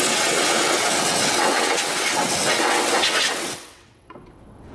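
Compressed-air blow gun blowing dust out of an engine's air filter housing: a loud, steady hiss for nearly four seconds that then dies away quickly.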